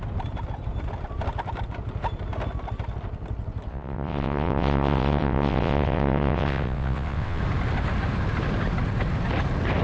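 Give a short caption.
Honda motor scooter being ridden, its small engine running steadily under wind and road noise.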